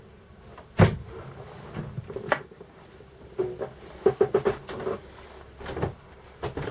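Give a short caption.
Wooden cabin door knocking and latching, with a string of further knocks and clicks.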